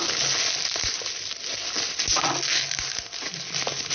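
Black plastic parcel wrapping crinkling and crackling as it is pulled and picked open by hand, with a few sharp clicks along the way.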